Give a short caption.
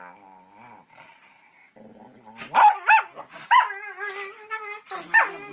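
A shepherd dog growling and grumbling in annoyance at a pestering puppy.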